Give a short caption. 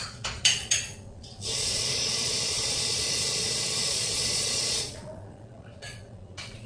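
Kitchen clatter of dishes and a spoon clinking in scattered bursts.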